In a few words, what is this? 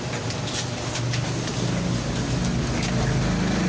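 vehicle engine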